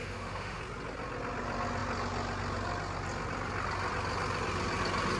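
Crane lorry's diesel engine idling steadily.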